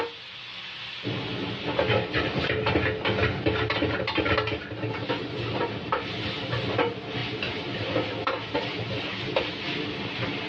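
Metal spatula scraping and clanking against a steel wok as tofu and tuna are stir-fried, over a steady sizzle. The scraping pauses briefly about half a second in, then resumes with quick, irregular strokes.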